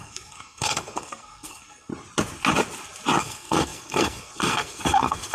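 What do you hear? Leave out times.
Hands working the fibrous shell of a husked coconut: irregular clusters of scraping, snapping and tearing clicks.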